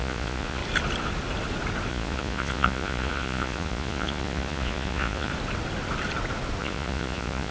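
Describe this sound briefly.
Canoe paddles dipping and pulling through calm water alongside a metal canoe, a faint, steady wash with a few sharp clicks or knocks spread through it. The sound is muffled by the GoPro's waterproof housing.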